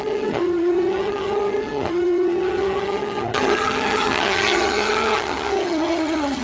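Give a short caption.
BMW S38 straight-six race engine, de-stroked to 3.3 litres and revving to about 10,500 rpm, driving the car hard under full load. Its pitch climbs, steps and drops back again and again through gear changes and corners.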